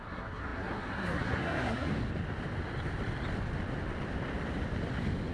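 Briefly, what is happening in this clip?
Wind rushing over the onboard camera microphone of an EPP foam FPV plane in flight, a steady noisy rush.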